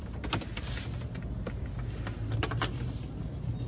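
Low steady hum of a car cabin with a scatter of faint sharp clicks, one about half a second in and a few more between about one and a half and three seconds in.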